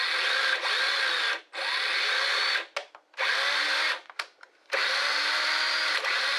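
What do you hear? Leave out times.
Ridgid X2 cordless hammer drill running free under the trigger.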